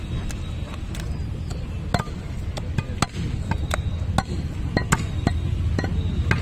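Heavy butcher's cleaver chopping through beef onto a wooden stump chopping block: sharp, irregularly spaced chops, a handful of hard strokes with lighter taps between.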